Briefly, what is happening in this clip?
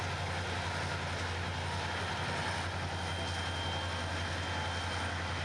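Diesel-hauled freight train passing close by, the locomotive's engine running with a steady low hum over the rolling noise of the train.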